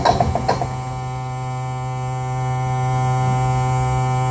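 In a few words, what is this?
diesel engine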